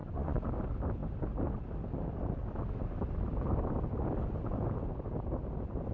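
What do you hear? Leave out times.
Wind buffeting the microphone over the running of a safari vehicle on a game drive.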